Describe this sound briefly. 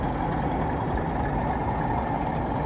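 Steady murmur of many voices in a large exhibition hall, with a constant engine-like running sound underneath.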